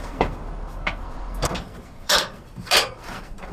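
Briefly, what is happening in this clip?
Electric saw cutting through the countertop to extend the stove cutout.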